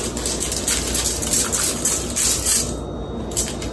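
Kosher salt shaken from its container onto oiled cabbage steaks in a foil-lined pan: a series of short, hissy sprinkles of grains, with a brief pause about three seconds in.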